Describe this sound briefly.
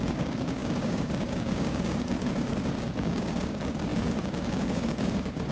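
A massive barrage of voladores (rocket fireworks) bursting without pause. The bangs come so thick they merge into one loud, steady din, with individual cracks showing through.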